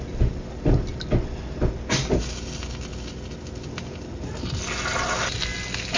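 A few light knocks as the bowl and whisk are handled, then beaten eggs are poured onto a hot griddle. A sizzling hiss builds over the last second or two.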